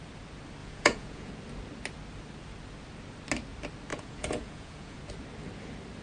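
Mul-T-Lock Junior lock being picked: scattered small metallic clicks of the pick and tension tool working in the keyway, at an uneven pace. The loudest click comes about a second in, and a quick cluster follows in the middle.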